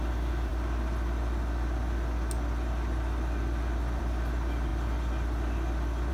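A steady low hum with no change in level, and a faint short tick about two seconds in.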